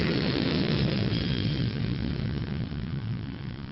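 Loud, dense rushing rumble from the soundtrack, fading away over the last second or so.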